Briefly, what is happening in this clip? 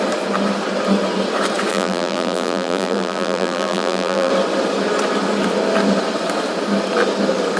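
Scattered light clicks and taps of a diamond painting drill pen picking resin drills from a plastic tray and pressing them onto the canvas, over a steady background hum.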